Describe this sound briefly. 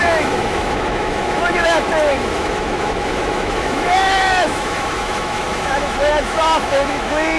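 Several people whooping and calling out in excitement over a steady low rumble from the SpaceX StarHopper's single Raptor rocket engine, heard from far off.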